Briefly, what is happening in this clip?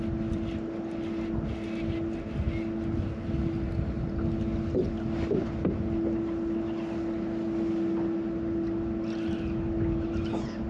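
Bow-mounted electric trolling motor humming steadily.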